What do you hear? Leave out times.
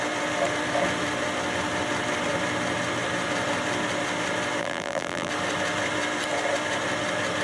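Milling machine spindle running a 3/4-inch four-flute end mill as it slowly cuts down into extruded aluminum: a steady machine drone with several held tones.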